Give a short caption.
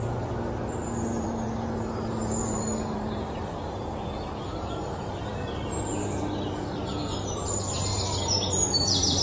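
Birds chirping and trilling.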